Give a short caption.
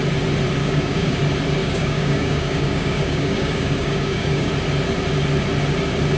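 Tower air fryer running while it cooks: its fan gives a steady, even hum with a low drone.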